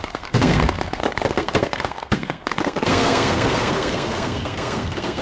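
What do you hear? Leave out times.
Massed fireworks going off in rapid succession.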